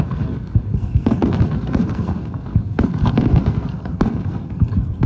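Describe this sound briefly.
Aerial fireworks shells bursting in quick succession.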